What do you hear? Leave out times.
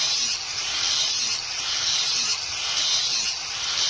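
Hand-held angle grinder grinding the flat of a leaf-spring steel kukri blade clamped in a vise.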